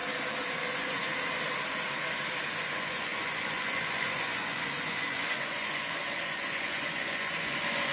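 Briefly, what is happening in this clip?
Sawmill saw machinery running steadily while cutting wet logs, a constant mechanical drone with a high hiss.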